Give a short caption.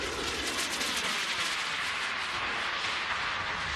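JetCat P100 model jet turbine on a PULS scale glider flying overhead: a steady rushing whine whose pitch shifts as it passes.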